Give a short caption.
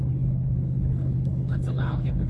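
Steady low drone of road and engine noise inside a moving vehicle's cabin at highway speed.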